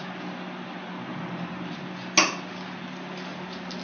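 A single sharp clink of a hard object against glass or metal, a little past halfway, over a faint steady low hum.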